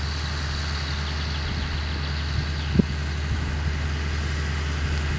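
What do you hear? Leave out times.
John Deere 7930 tractor's six-cylinder diesel engine running steadily under load as it pulls a 24-row Vicon sugar beet planter.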